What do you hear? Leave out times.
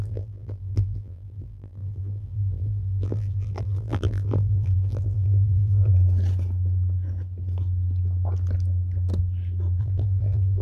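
Plastic clicking and scraping as the defroster flap actuator motor is worked loose among the wiring harness and its connector is pried apart with a screwdriver.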